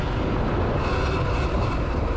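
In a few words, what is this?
electric motorcycle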